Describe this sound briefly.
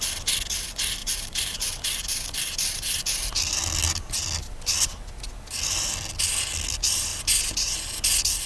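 Coloring on paper: a coloring tool scratching across the page in quick back-and-forth strokes with short pauses between runs.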